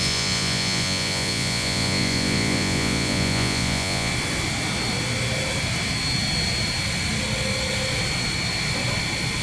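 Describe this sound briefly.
Queensland Rail BB18¼ class steam locomotive 1079 standing in steam: a steady hiss with a high, even whine from its Pyle-National steam turbo-generator.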